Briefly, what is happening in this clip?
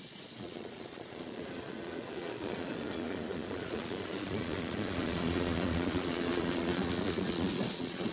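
Freight cars of a Canadian Pacific train rolling past.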